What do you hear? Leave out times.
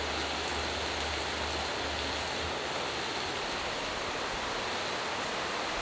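Steady rushing hiss of water outdoors, even and unbroken.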